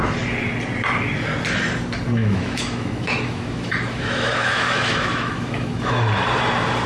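People breathing hard and sniffing, noses running from the burn of very spicy wings, with two short low groans about two and five and a half seconds in and a few light clicks.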